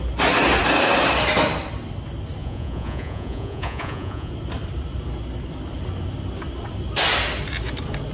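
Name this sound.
hiss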